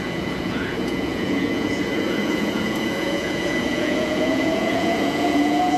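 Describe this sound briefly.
London Overground electric multiple-unit train at the platform, its electrical equipment giving a steady high whine over a low rumble.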